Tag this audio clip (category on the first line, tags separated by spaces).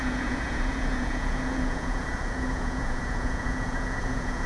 Soundscapes > Nature
alice-holt-forest data-to-sound field-recording modified-soundscape natural-soundscape nature phenological-recording raspberry-pi sound-installation soundscape weather-data